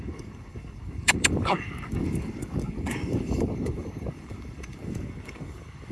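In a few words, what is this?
wind noise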